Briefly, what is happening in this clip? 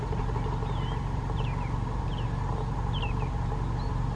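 Steady low rumble of distant traffic.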